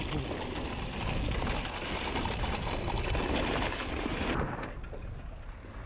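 Wind rushing over a helmet camera's microphone with tyre noise on dry dirt as a downhill mountain bike rides fast down the trail, a steady, loud rumbling hiss.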